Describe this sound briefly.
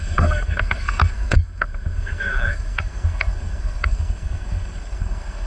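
Radio-controlled rock crawlers working over granite rock.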